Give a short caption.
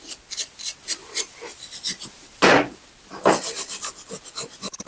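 Scraping and rubbing on the corroded terminals of an old tractor ignition key switch as they are cleaned by hand, in quick short strokes.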